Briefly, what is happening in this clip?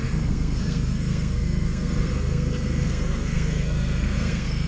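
Electric ducted-fan whine of an FMS F/A-18 Super Hornet RC model jet in flight: a high-pitched whine that drops in pitch in several steps as the jet moves and the throttle changes, over a steady low rumble.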